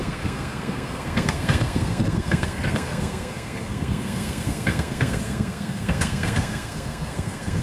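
Passenger coaches of an express train rolling past: a steady low rumble of wheels on rail, broken by irregular sharp clicks and knocks as the wheels run over the track.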